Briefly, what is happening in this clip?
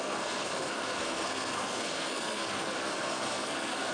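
Eurocopter AS350 Squirrel helicopter running at flight speed on the pad: a steady turbine whine over dense rotor and engine noise.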